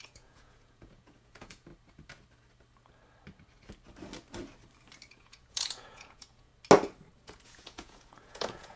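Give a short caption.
Utility knife slitting the packing tape on a cardboard box, with scattered scrapes and cardboard rustles.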